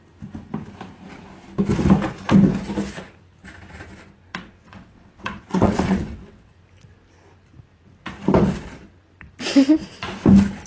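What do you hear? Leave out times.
A puppy pawing and nosing at a cardboard shipping box, pushing it about on a carpet: irregular cardboard rustling and scraping, broken by a few sharp knocks of the box.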